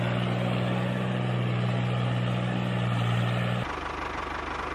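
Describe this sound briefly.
Tractor engine running steadily, a loud continuous drone.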